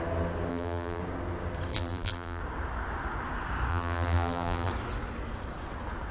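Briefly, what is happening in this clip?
Road traffic on a city boulevard.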